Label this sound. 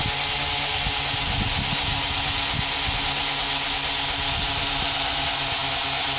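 water pump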